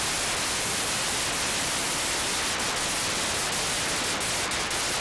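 A long string of firecrackers going off so densely that the bangs merge into one loud, continuous crackling hiss, dropping away near the end.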